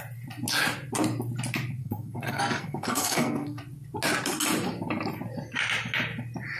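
Steel spoon stirring milk in a metal pan, scraping and clinking against the bottom and sides in irregular strokes.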